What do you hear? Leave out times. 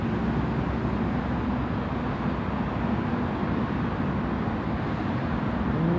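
Black-and-white street cat growling in a low, steady rumble, broken now and then by breaths.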